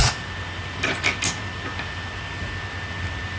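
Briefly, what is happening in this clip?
Small plastic Lego bricks clicking as they are handled and pressed together: scattered, irregular sharp clicks.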